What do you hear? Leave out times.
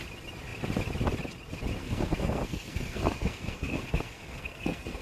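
Golf cart driving, with heavy wind buffeting the microphone and many irregular thumps, a thin steady high whine underneath.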